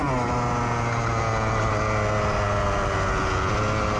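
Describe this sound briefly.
Honda CR125's single-cylinder two-stroke engine under way.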